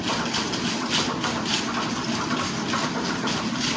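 A whisk stirring a milk, cream and strawberry-syrup mixture in a plastic container, with repeated quick strokes about two or three a second, over a steady low hum.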